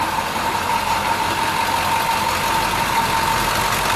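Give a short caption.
2000 Ford 7.3L Power Stroke V8 turbo diesel idling, with a steady high whine over the engine note, growing steadily louder.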